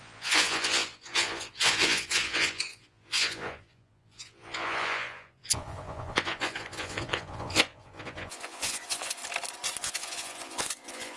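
Wooden coloured pencils rattling and clattering as a bundle of them is handled and packed into a clear cylinder: rustling clusters at first, then, from about five and a half seconds in, many quick sharp clicks as the pencils knock against each other and the container.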